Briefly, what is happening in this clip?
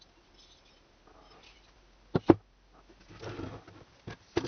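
Metal engine parts and hand tools clinking and knocking as they are handled and set down.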